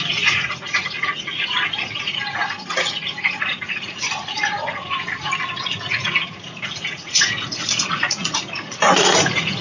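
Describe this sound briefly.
Kitchen sink sounds: faint water dripping and light clicks and clatter of hands working.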